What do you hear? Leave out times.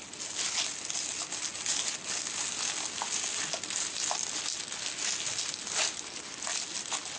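Plastic bubble wrap being handled and unwrapped by hand.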